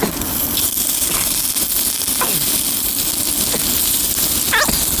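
Sizzling over a campfire: a steady hiss with scattered crackles and pops, starting about a second in.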